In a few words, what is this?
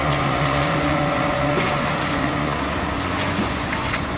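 outboard motor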